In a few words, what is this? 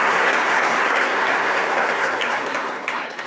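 applause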